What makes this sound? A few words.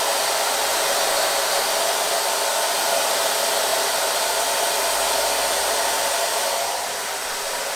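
hair dryer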